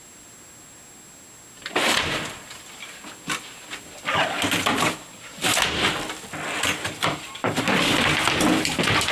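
Styrofoam packing peanuts rustling and a rolling drawer cabinet and office chair being shifted about, in several bursts of rustling and knocks from about one and a half seconds in.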